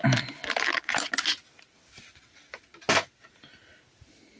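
Plastic blister packaging crinkling and rustling in a few short bursts as a small plastic toy figure is worked free by hand, then a single sharp click about three seconds in.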